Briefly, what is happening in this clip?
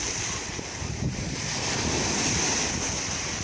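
Black Sea surf breaking over rocks and washing up a pebble beach in a continuous foaming rush.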